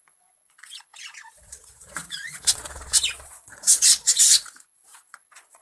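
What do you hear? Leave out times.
Budgerigars chirping and chattering in short, scattered notes.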